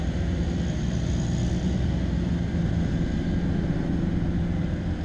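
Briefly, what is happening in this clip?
Steady low engine-like drone of a motor running somewhere out of sight, with a few faint clicks.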